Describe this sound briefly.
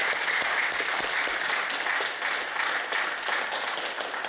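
Congregation applauding, many people clapping at once.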